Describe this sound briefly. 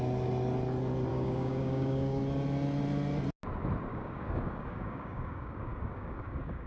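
Motorcycle engine running steadily at highway speed, heard from the rider's own bike, its pitch drifting slowly up and down.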